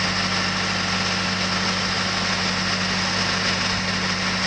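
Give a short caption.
Boat hoist's engine running steadily while it lifts a yacht in its slings.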